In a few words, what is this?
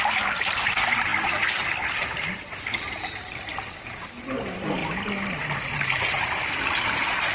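stream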